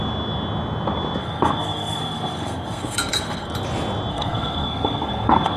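Two sharp knocks about four seconds apart, with a short high chirp between them, over a steady high-pitched whine.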